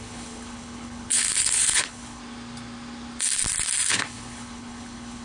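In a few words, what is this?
welding arc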